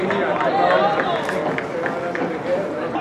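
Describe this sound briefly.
Several voices shouting and calling over one another on and around an amateur football pitch.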